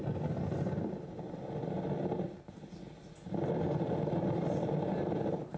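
Electrical activity of hand muscles, picked up by a wrist electrode and played through a loudspeaker: a loud, dense, low crackle. It drops away for about a second near the middle as the muscle relaxes, returns, and stops just before the end.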